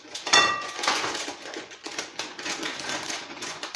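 Clear plastic candy bag crinkling and rustling as it is handled, with a short ringing clink about half a second in, the loudest moment.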